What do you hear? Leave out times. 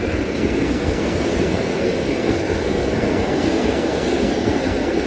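Passenger coaches of a PKP Intercity train rolling past close by.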